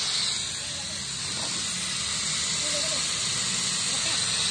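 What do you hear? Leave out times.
A steady hiss.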